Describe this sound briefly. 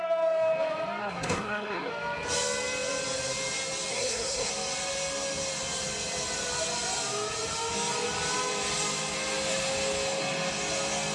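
A wailing, siren-like sound played loud through a concert PA, several tones slowly sliding up and down in overlapping swells.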